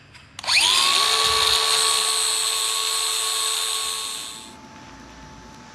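An electric power tool's motor spins up with a rising whine about half a second in. It runs at a steady, loud whine for about four seconds, then stops.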